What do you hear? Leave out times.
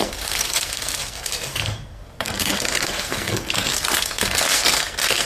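Cardboard box being opened: a box cutter slicing through packing tape and the flaps rustling. Later, packaging crinkles and rustles in bursts as items are unpacked.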